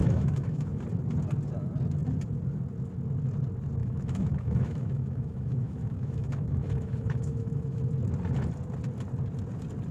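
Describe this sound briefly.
Steady low rumble of a moving vehicle's engine and road noise, heard from inside the vehicle as it drives along.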